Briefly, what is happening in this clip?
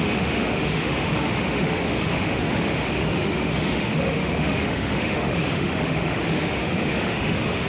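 Empty BOXN open-top steel freight wagons rolling past close by: a steady rumble and clatter of steel wheels on the rails.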